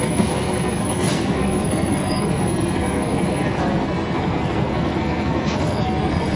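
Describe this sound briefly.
Cummins ISL9 inline-six diesel of a NABI 40-SFW transit bus running steadily, heard from on board together with road noise.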